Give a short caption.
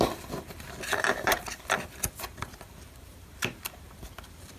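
Clicks, taps and rustling from handling Apple EarPods and their plastic storage case as the cord is wound into it by hand. There are short clusters of clicking and rattling.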